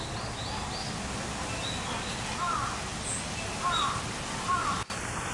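Birds calling over a steady outdoor background hiss: a few short high chirps at first, then three brief calls spaced about a second apart in the second half, followed by a sharp click near the end.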